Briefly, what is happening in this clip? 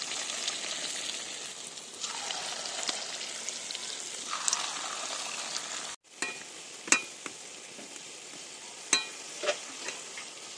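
Potato-and-egg fritters deep-frying in hot oil in a metal karahi, making a steady sizzle.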